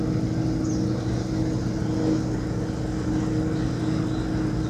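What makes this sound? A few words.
motor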